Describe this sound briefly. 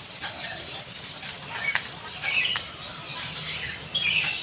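Crows cawing in the background.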